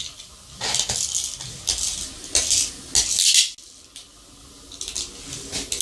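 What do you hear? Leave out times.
Small toy clockwork car handled and set onto an aluminium rail track: short, irregular clattering clicks and scrapes in two clusters.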